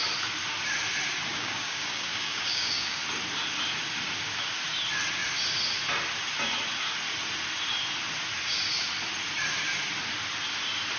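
Laser welding machine running with a loud, steady hiss, with short higher-pitched flares every second or two.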